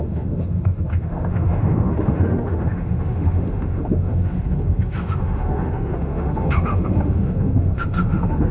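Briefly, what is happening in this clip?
Underwater ambience with a steady low rumble of water.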